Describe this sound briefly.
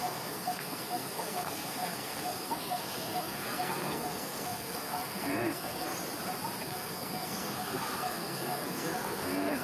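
Insect chorus.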